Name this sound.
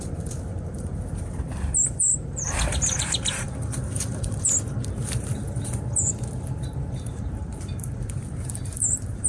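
northern cardinal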